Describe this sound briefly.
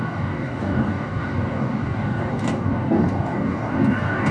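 Running noise inside a 285-series sleeper train car in motion: a steady rumble of the wheels on the rails with a faint steady whine above it. A few louder knocks stand out.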